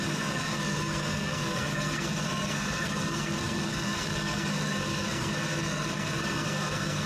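Milling head of a 1998 Shoptask XMTC Gold lathe-mill combo running steadily while a twist drill cuts a shallow oil-cup hole into a bronze casting. The sound is a steady machine hum with a higher whine over it.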